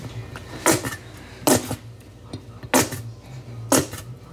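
A nearly empty bottle of barbecue sauce shaken hard upside down to get the last of the sauce out, giving a sharp knock about once a second, four times.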